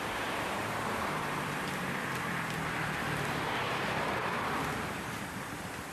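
A motor vehicle passing: a steady rushing sound over a low hum that swells about four seconds in and then fades.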